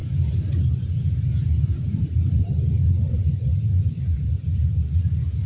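Wind buffeting the microphone: a loud, uneven low rumble that rises and falls with the gusts.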